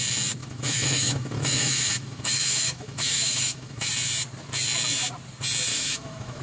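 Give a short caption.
Electric arc welding on a torn diesel fuel tank, laid down in short stitches.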